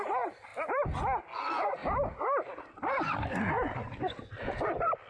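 Hunting dogs barking in quick succession at a caught hog, a few short rising-and-falling barks a second, with a couple of low scuffling thumps in between.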